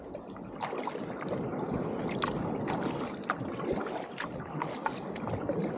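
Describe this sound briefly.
A kayak being paddled: the double-bladed paddle dipping and splashing in the water in irregular strokes, with water washing along the hull.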